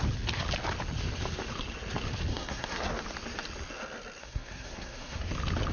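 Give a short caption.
Wind buffeting the microphone over the rattle and clatter of a mountain bike rolling over a rough trail.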